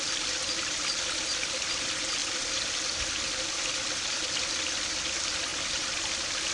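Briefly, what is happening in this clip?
A small brook spilling in a narrow stream over a low concrete weir and splashing into the shallow pool below, steady and unchanging.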